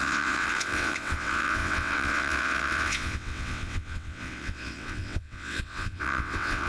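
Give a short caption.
250-class motocross bike engine revving hard and backing off as it is ridden around the track, its pitch rising and falling through the gears, with wind buffeting the helmet-mounted microphone.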